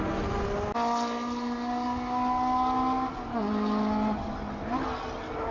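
Chevron B26 sports prototype's naturally aspirated 2-litre inline-four running hard on track, its pitch climbing steadily under acceleration. The note drops about three and a half seconds in and jumps back up near five seconds with a gear change, and there is an abrupt cut in the sound about a second in.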